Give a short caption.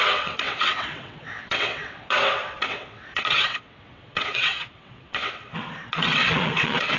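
Cooked biryani rice being scooped and turned in a large aluminium degh.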